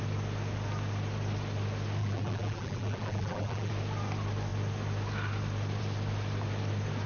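A steady low electrical hum with hiss above it: the background noise of an old videotape soundtrack.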